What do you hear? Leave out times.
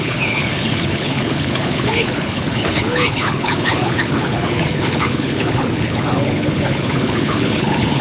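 Busy street ambience: a steady wash of traffic noise with indistinct voices chattering in the background.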